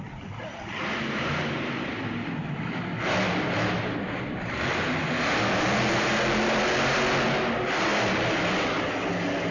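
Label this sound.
monster truck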